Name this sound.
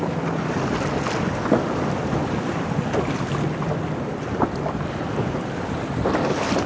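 wind and water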